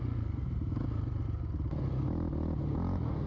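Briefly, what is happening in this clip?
Quad's single-cylinder four-stroke engine running under load, revving up and falling back again and again as it is ridden over rough ground. Light clattering from the machine comes through over the bumps.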